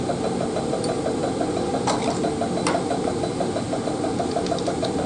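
A steady machine hum with a fast, even flutter, from lab equipment running in the background. Light clicks of steel binder clips being picked out of the bin and snapped onto the glass plates come a few times, mostly in the middle and near the end.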